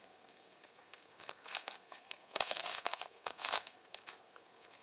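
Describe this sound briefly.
Foil trading-card booster pack wrapper crinkling and tearing as it is opened, in irregular bursts.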